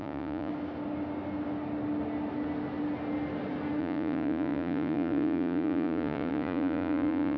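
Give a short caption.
Siemens Taurus electric locomotive (ÖBB class 1116) pulling away.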